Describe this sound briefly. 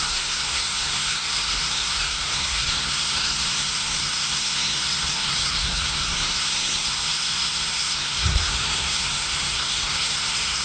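Electric angle grinder running steadily with a constant high whine, as a die-cast metal toy car body is held against its spinning abrasive disc to strip it to bare metal. There are a few short low bumps along the way.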